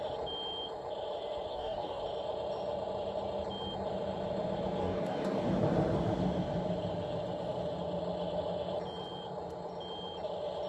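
Small electric motors of a 1/16-scale RC excavator whining, cutting in and out as it slews and tracks, with short high beeps several times at uneven intervals. A louder swell of road noise about halfway through.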